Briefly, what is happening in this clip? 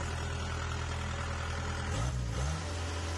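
Diesel engine of a 2017 Kubota DC70 combine harvester running steadily, heard up close at the open engine bay.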